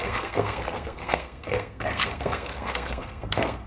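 Spatula stirring and scraping thick chocolate cake batter in a plastic bowl, wet squelching strokes a few times a second, as the wet and dry ingredients are worked together until no lumps remain.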